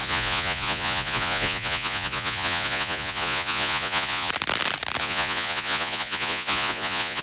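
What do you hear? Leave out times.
Ground fountain firework spraying sparks.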